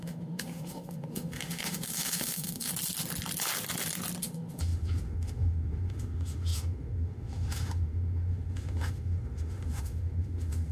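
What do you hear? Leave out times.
Glossy trading cards being flipped and slid against one another in the hands.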